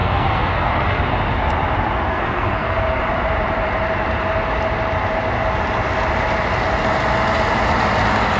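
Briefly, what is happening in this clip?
Embraer 195 airliner's two GE CF34-10E turbofan engines at takeoff power during the takeoff roll. It is a jet roar with a fan whine that glides slowly in pitch.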